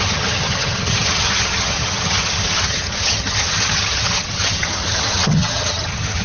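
Soft rustling and crackling of plastic-gloved hands picking steamed fish flesh off the bones over a steel plate, with one dull thump a little past halfway.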